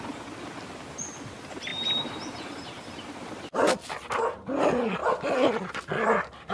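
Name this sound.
dog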